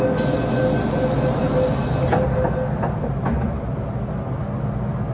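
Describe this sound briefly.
Interior running noise of an MTR Metro-Cammell M-Train electric multiple unit under way: a steady rumble and rush from the car.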